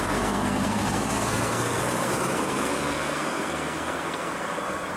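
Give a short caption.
A road vehicle driving past.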